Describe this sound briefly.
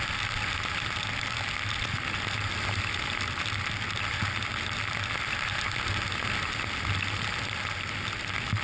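Steady hiss and fine crackle of sliding fast through fresh powder snow, with wind rushing over a helmet-mounted camera.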